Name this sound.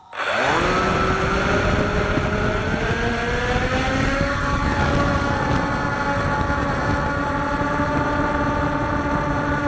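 drone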